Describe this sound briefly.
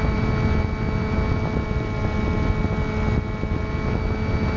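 Electric motor and folding propeller of an FX-61 flying wing, heard from on board: a steady whine over wind rush on the microphone.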